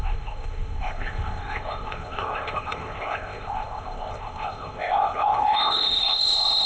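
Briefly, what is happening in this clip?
Players and spectators shouting and calling across an outdoor soccer field.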